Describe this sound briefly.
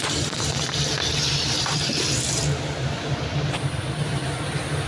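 Tomato sauce frying in a nonstick pan as it is stirred.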